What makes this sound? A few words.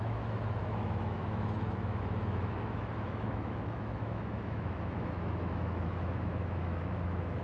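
engine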